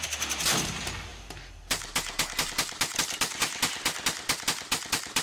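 Rapid gunfire: a fast, even string of shots, about five a second, starting about one and a half seconds in, over a denser stretch of shooting with a deep low hum before it.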